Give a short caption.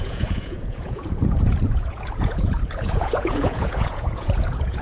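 Seawater sloshing and splashing around a camera held at the surface.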